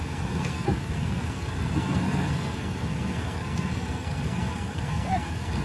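Diesel engine of an earthmoving machine running with a steady low rumble.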